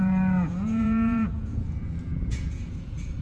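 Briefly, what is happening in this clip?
Cattle mooing.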